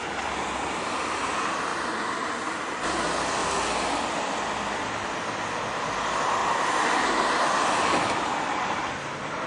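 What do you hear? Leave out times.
Car driving in traffic.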